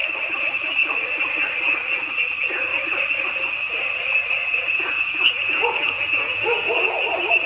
蓮花池藥用植物標本園, 五城村 Yuchih Township - Dogs barking and Frogs chirping
Dogs barking, Frogs chirping
Zoom H2n MS+ XY
Yuchi Township, 華龍巷43號, 3 May 2016